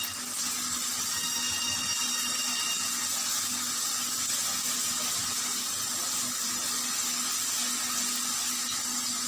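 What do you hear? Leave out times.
Chopped onion frying in hot oil in a kadhai, a steady sizzle.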